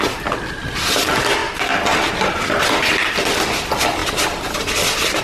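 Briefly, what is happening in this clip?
Paper pages and card of a thick handmade journal being handled and turned.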